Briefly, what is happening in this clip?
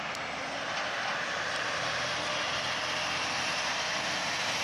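Tractor-trailer semi truck driving past.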